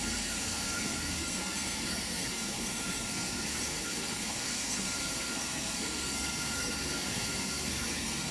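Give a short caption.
Steady hiss of steam from a standing BR Standard Class 9F 2-10-0 steam locomotive, with a thin steady high tone running through it.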